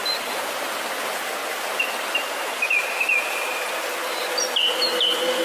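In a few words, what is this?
bird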